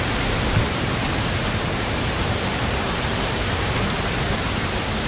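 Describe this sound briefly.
Steady outdoor hiss of weather noise.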